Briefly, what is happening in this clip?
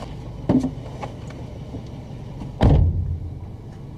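Clicks and knocks from inside a stopped car as a passenger gets out.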